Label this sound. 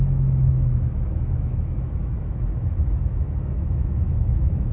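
car engine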